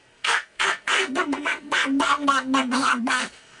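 A man making Donald Duck-style voice noises, squeezing air from a pocket between his tongue and left cheek (buccal speech). It comes as a run of short raspy bursts, then a longer buzzy stretch with a wavering pitch in the second half.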